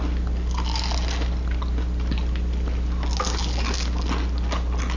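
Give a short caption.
Close-up eating sounds: several people biting and chewing crispy fried chicken, with irregular short crunches.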